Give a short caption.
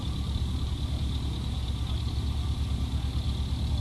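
Light aircraft's piston engine idling steadily, heard from inside the cockpit.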